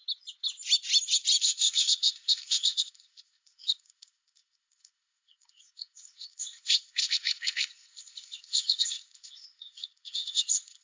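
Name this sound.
songbird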